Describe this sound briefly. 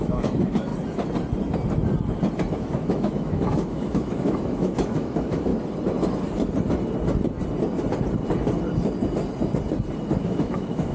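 Narrow-gauge White Pass & Yukon Route passenger train rolling along the track, heard from on the car: a steady rumble of steel wheels on rail with sharp clicks at the rail joints.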